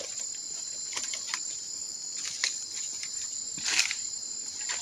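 A faint, steady, high-pitched chorus of insects, with a few soft ticks scattered through it.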